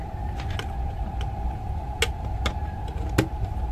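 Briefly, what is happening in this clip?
Scattered small clicks and taps of a screwdriver and wire ends against a plastic screw terminal block as probe wires are fastened into it, about nine in all, over a steady hum.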